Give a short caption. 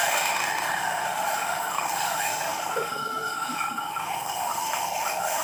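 Senci 7.5 hp single-cylinder four-stroke engine on a belt-driven push lawn mower, running steadily.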